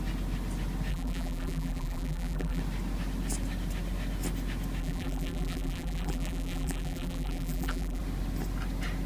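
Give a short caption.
Five-week-old Keeshond puppy suckling milk from a baby bottle, with quick breathing and scattered small sucking clicks at irregular spacing, over a steady low hum.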